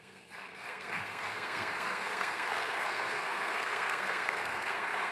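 Audience applauding, starting about half a second in, swelling quickly and then holding steady.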